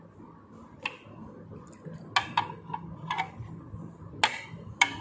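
A metal spoon clinking against a ceramic plate while scooping jelly and syrup: about seven short, sharp clinks spread unevenly over the seconds, a couple of them close together.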